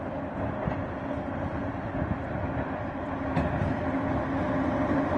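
2ES5K 'Ermak' electric locomotives hauling a heavy freight train up a mountain grade and approaching. A continuous rumble with a steady electric hum grows gradually louder as they near.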